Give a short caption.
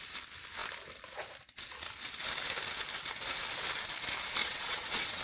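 Plastic wrapping, a clear bag and bubble wrap, crinkling and rustling as it is pulled off a camera lens by hand.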